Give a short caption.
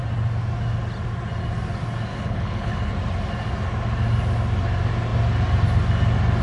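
Several GE diesel-electric freight locomotives approaching and passing close by, their low engine drone growing steadily louder.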